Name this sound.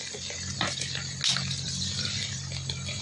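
twigs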